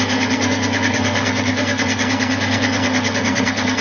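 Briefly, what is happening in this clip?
Milling machine running steadily while a 60-degree dovetail cutter cuts the bedways of a model lathe bed under a slow, even feed: a constant mechanical hum with no change in pitch or level.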